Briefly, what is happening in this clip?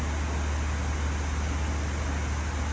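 Airliner cabin noise in flight.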